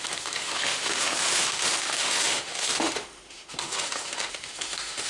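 Brown kraft paper bag crinkling and rustling as a hand rummages inside it. After a short lull about halfway through, lighter crackling of a plastic blister pack being handled.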